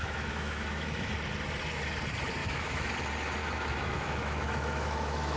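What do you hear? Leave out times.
Kioti compact tractor's diesel engine running steadily with its snowblower as the tractor drives toward the listener, growing louder.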